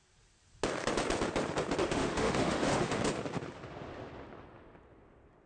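Ground-fired firework going off about a second in as a rapid, dense string of loud bangs for roughly two and a half seconds, then dying away over about two seconds.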